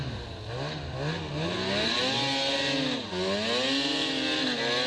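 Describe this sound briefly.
Snowmobile engine revving up and down over and over as the throttle is worked on a snowy trail.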